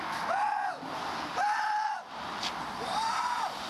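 A person's voice making about four high, drawn-out wordless calls, each rising and falling, roughly one every second and a half, over steady street traffic noise.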